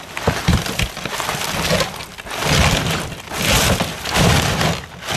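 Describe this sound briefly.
Loose copper windings from scrapped electric motors being picked through and handled.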